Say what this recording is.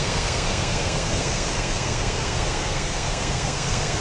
Soundscapes > Nature
Sound taken next to river where long reed-like plants are being blown in the wind. (Some vehicles audible.)